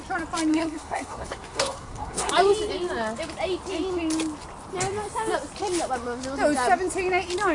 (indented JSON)
{
  "title": "Efford Walk Two: More on Elephants graveyard - More on Elephants graveyard",
  "date": "2010-10-04 10:35:00",
  "latitude": "50.39",
  "longitude": "-4.10",
  "altitude": "85",
  "timezone": "Europe/London"
}